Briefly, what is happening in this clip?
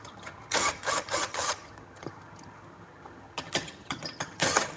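Cordless power driver with a 7mm socket, run in a series of short bursts to back out the small screws holding a plastic underbody shield.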